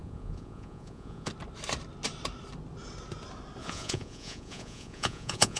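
A series of short, sharp clicks and knocks, the handling noise of someone moving about inside a vehicle, over a steady low rumble. The loudest knocks come about five seconds in.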